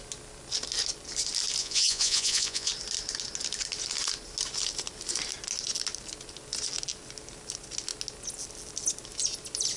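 Foil Magic: The Gathering booster pack wrapper crinkling and crackling as it is handled and torn at by its tear strip, which the opener finds too flimsy. The crackling is dense for the first several seconds and thins out near the end.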